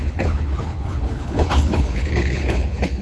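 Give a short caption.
Loaded covered-hopper freight cars rolling past close by, wheels clicking over rail joints with some flange squeal.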